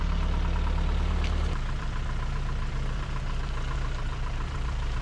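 Land Rover's engine running steadily at low revs while the vehicle creeps down a steep, slippery track, the engine turning the wheels and holding it back with the brake only lightly on. The drone changes pitch suddenly about one and a half seconds in.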